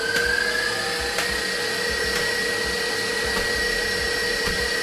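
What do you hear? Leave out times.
Electric mixer whipping cream and powdered sugar toward stiff peaks.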